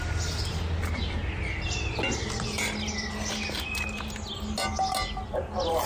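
Aluminium cooking pot and its lid clinking and knocking as the lid is lifted and the broth is stirred with a wooden spoon: one knock about two seconds in, then a quick cluster of metallic clinks with a brief ring about five seconds in. Birds chirp faintly in the background.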